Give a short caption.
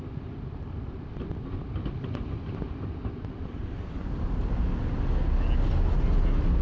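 Cars passing on the street alongside, with engine hum coming and going.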